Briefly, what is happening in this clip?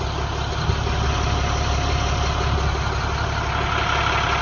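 MaxxForce DT turbo diesel of an International 7300 truck idling steadily.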